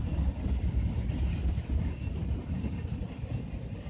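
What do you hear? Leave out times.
Norfolk Southern freight cars rolling steadily past: a loud, continuous low rumble of steel wheels on rail with irregular clacks and knocks.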